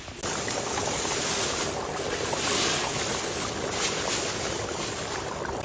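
Hot oil in a large wok sizzling hard as minced ginger and garlic are tipped in. The frying starts abruptly about half a second in and keeps up a steady, dense hiss.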